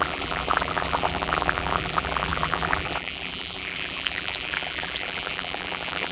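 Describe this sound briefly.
Vada batter deep-frying in hot oil in a cast-iron kadai: a steady sizzle and bubbling, with louder crackling spells at times.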